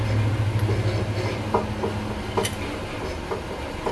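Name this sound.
hand tools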